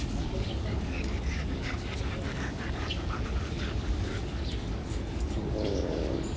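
Dogs moving about close by, with faint short dog sounds scattered throughout over a steady low rumble.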